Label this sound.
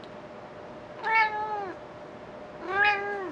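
cat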